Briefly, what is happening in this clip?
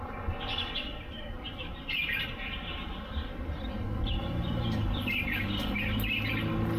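Small birds chirping in short, scattered calls over a low background rumble.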